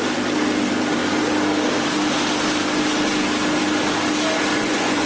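Small boat's outboard motor running steadily, heard from aboard: a constant hum under a steady hiss of water and wind.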